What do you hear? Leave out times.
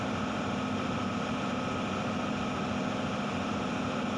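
Paint spray booth's extraction fan running steadily: a constant loud hum with a few steady tones over an even rush of air.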